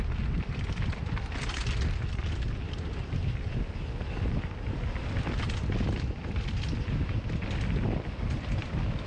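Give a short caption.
Wind buffeting the microphone of a moving camera: a steady low rumble with scattered short rattles and knocks.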